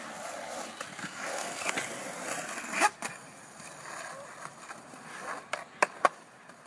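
Skateboard wheels rolling on concrete, with one loud clack of the board a little over two and a half seconds in. A quick run of three more clacks of the board hitting the concrete comes about five and a half seconds in.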